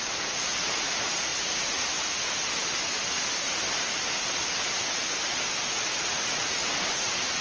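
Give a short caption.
F/A-18's twin jet engines on a carrier catapult: a thin whine over a hiss.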